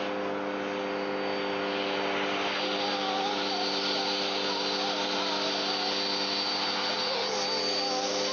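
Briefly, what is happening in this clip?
Household vacuum cleaner running steadily, a constant motor hum with a hissing airflow.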